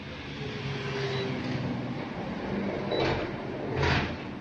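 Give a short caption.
Short high key-press beeps from a Canon 6055 copier's touch-screen panel as on-screen letter keys are tapped, about nine spread unevenly over a steady low hum.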